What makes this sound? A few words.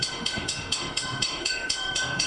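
crossing bell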